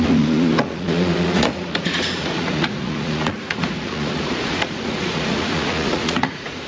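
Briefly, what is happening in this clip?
Plastic push-pin clips on a Ford door panel popping loose one by one as the panel is pried off with a trim tool: about seven sharp snaps over a steady shop background hiss.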